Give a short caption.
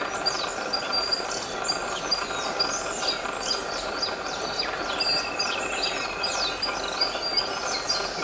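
Woodland bird chorus: several birds chirping and singing throughout, over a high note repeated at an even pace and a steady background hiss.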